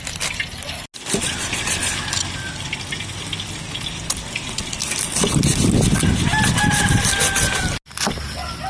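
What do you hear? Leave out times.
A large knife crunching and clicking through crispy pork belly crackling on a wooden chopping board, with chickens clucking and crowing several times.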